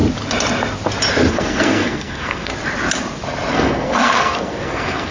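A rock climber moving on a sandstone overhang: faint scattered clicks and scuffs, with a short breath about four seconds in.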